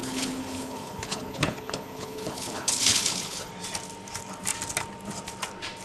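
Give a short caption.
Bakery room sound: a steady machine hum with a constant tone.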